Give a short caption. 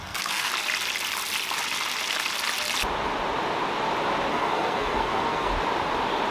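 Banana-leaf parcels of karimeen (pearl spot fish) sizzling in hot oil in a pan.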